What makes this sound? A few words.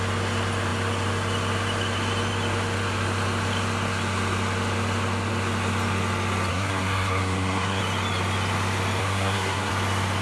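bulldozer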